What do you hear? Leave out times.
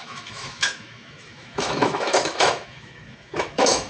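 Irregular metallic clicks, knocks and clatters of hands and pliers working at the wire connection to a cup sealer's heating element.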